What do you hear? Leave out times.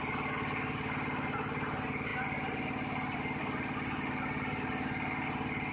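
Single-cylinder stationary diesel engine running steadily under load, driving a rotary drum sieve for shredded coconut coir.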